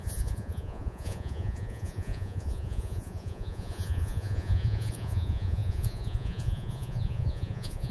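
Light rustling and ticking of hands working in loose soil, over a steady low outdoor rumble with a few faint bird chirps.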